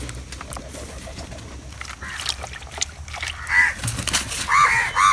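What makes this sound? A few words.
bird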